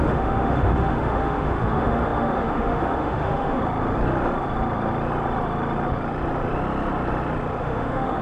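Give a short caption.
Motorcycle engine running steadily while riding over a rough gravel road, mixed with wind and road noise.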